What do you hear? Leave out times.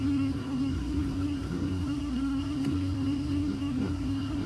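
Boeing 777-200 heard from inside the cabin while taxiing after landing: a steady jet-engine drone with a gently pulsing hum and a low rumble.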